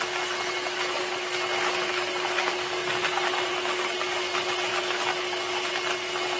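Lottery ball draw machine running: a steady motor hum with many small clicks of the plastic balls clattering around inside its chambers. Near the end the hum drops in pitch and stops as the machine is switched off.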